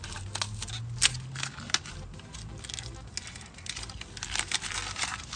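Blue masking tape being peeled off a painted brake caliper and rotor hub and crumpled in the hand: irregular crinkling and tearing crackles.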